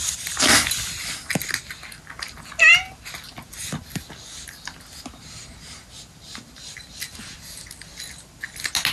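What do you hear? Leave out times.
A cat crunching dry kibble, faint chewing clicks throughout.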